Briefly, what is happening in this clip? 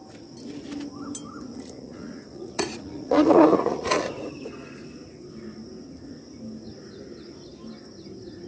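Slotted metal spoon stirring vermicelli in an aluminium pot of boiling water, with scrapes and knocks of the spoon against the pot.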